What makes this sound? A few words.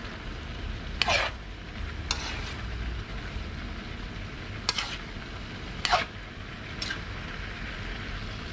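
stir-frying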